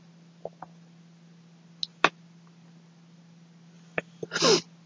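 Handling noise from hands turning a skein of bulky yarn close to the microphone: scattered light clicks and taps, a sharper click a little over two seconds in, and a short louder noise near the end, over a steady low hum.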